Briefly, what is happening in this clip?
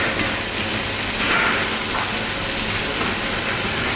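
Porcini mushrooms sizzling steadily in a hot frying pan, with a metal spoon now and then clicking and scraping against the pan as they are stirred.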